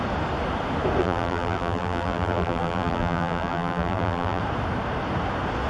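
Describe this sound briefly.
Steady road-traffic noise from a highway interchange: a continuous wash of tyre and engine sound from passing cars and trucks.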